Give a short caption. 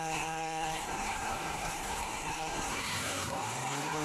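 Small 23 cc two-stroke brush cutter engine (32 mm bore) starting and revving up to high speed.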